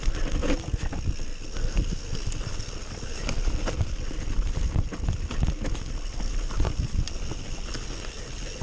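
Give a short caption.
Mountain bike rattling over a bumpy wet dirt trail: tyres on the ground and the bike clattering with many irregular knocks, over a steady low rumble.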